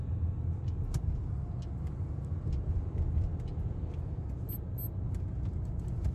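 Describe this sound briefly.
Steady low rumble of a car's engine and tyres heard from inside the cabin as it drives down a steep, winding road in gear, using the engine to brake. Light, scattered ticks and small rattles sound over the rumble.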